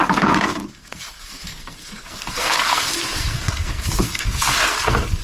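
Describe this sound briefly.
River water splashing and sloshing as a large fish is scooped out of a net fish trap with a hand landing net, in irregular surges with sharp knocks mixed in.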